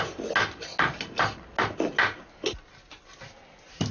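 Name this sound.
hammer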